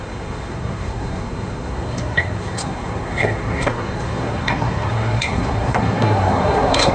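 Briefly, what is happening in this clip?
Scattered metallic clinks and knocks as the cylinder of a Yamaha YFZ450 four-stroke single is handled and lifted up off the piston by hand.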